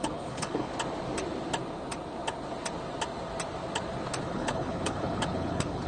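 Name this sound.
turn signal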